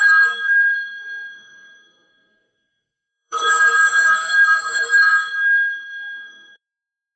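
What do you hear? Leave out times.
Old telephone's bell ringing.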